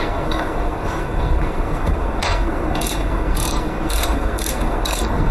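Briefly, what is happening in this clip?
Ratchet wrench clicking as a bolt is worked.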